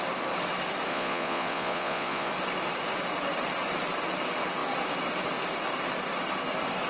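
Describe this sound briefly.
Metal lathe running, turning a steel shaft under flowing cutting coolant.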